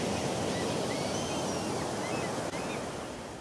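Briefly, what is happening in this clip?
Sea surf washing steadily.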